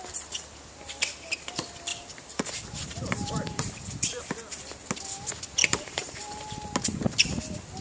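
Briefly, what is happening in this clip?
A basketball being dribbled and bounced on an outdoor hard court, a string of irregular sharp thuds, with players' voices calling out in short bursts.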